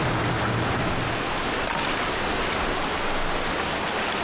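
Wet sand, gravel and muddy water pouring from a plastic bucket into a steel wok, a steady wash of splashing with a few sharper splashes and knocks.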